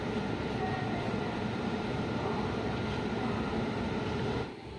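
Indian Railways electric locomotive running light, approaching slowly: a steady rumble and hum from the moving engine. The sound drops away suddenly near the end.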